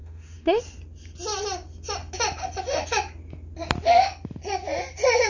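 Toddler laughing in a series of short, gleeful bursts, with a sharp click about three and a half seconds in.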